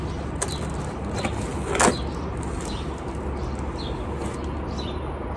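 Steady outdoor background noise, with light handling sounds: a few short rustles and knocks from a cardboard box and plastic packaging being handled, the loudest about one and a half seconds in.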